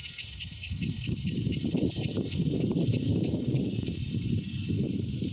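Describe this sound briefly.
Male cicada's mating call, made with its vibrating timbals: a loud, high-pitched metallic buzz with a rapid pulsing rattle.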